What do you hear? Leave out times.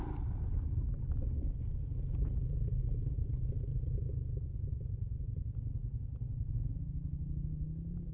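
Motorcycle engine running at low, steady speed on a rough dirt trail, with small clattering knocks as the bike rides over stones and ruts.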